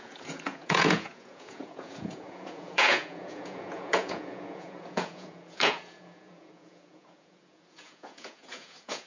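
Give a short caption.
Kitchen clatter.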